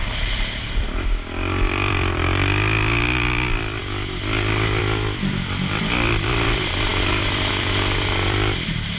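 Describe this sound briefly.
Sport quad (ATV) engine under hard throttle, its pitch climbing and falling as the rider accelerates.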